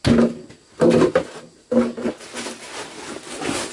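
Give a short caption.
Things being unpacked from a backpack onto a bamboo table: several knocks as items are set down.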